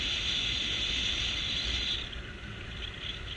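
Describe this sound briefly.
Motorcycle riding down a mountain road, heard from on the bike: a low steady engine tone under wind noise.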